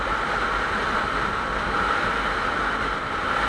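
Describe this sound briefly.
Motorcycle cruising at highway speed: a steady rush of wind over the microphone mixed with engine and road noise, unchanging throughout.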